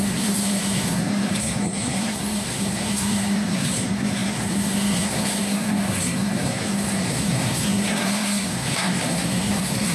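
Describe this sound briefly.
Eight-head ampoule filling machine running: a steady low mechanical hum with repeated sharp clicks from its mechanism.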